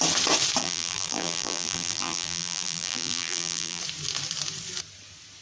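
A tempering of seeds, dried red chillies and curry leaves sizzling in hot oil in an aluminium kadai, with a metal spatula stirring and clicking against the pan. The sizzle fades and then cuts off abruptly about four and a half seconds in.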